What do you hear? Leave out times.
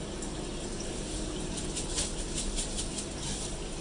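Aquarium air stone bubbling over a steady low hum from the tank's air pump and filter.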